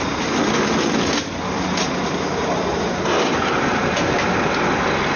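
Fire truck's engine running steadily, with sharp clicks and knocks from the rear equipment locker and its roller shutter being handled. There is a short rattling rush a little over three seconds in.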